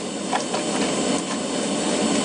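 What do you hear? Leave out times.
Hand-tool work on a car's engine bay while the serpentine belt is worked back onto its pulleys: continuous scraping and rubbing with sharp clicks and knocks now and then.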